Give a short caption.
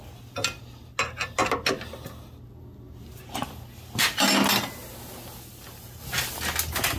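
Scattered metal clicks, taps and knocks of hand tools working on a scooter engine during an ignition-coil replacement.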